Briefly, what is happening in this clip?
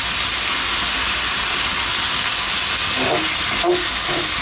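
Onions, bell peppers and tomato sizzling steadily in a frying pan.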